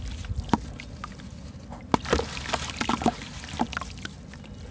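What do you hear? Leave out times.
Soft sand-cement chunks crumbled by hand into a basin of water: gritty crumbling and irregular sharp crackles, with crumbs dropping into the water and sloshing as the hands work the wet sand.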